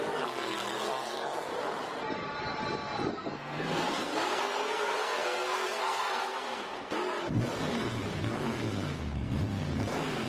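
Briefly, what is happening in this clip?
Pickup trucks racing on a drag strip, engines at full throttle, pitch climbing and dropping back several times as they shift through the gears.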